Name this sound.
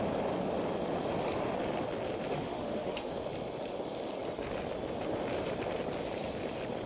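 wind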